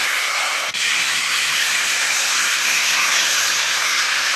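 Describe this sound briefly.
HO scale model trains running on plastic sectional track: a steady mechanical clatter of wheels and mechanisms.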